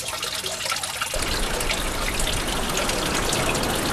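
Water running from a tap and splashing down into a well basin, growing louder about one and a half seconds in.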